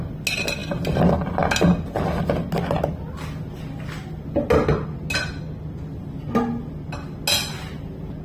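Raw scored chestnuts tipped from a plate into a nonstick frying pan, clattering and knocking against the pan and each other in a quick run of hard knocks, then a few separate knocks.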